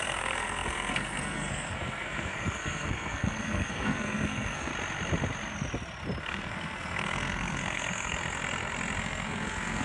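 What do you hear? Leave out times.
Diesel engine of an older backhoe loader running steadily.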